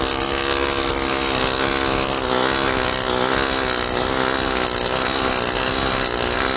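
A pneumatic planishing hammer runs steadily. Its air-driven hammer strikes sheet metal against the anvil so fast that the blows blend into one continuous buzz, working a dimple into the sheet.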